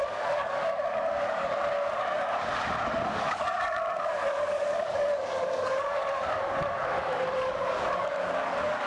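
Pickup truck tires squealing loudly and without a break as the truck spins donuts on asphalt, the squeal's pitch wavering slightly.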